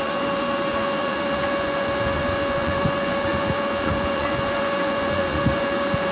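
A steady electrical hum, one high tone with fainter overtones, over a faint irregular low rumble.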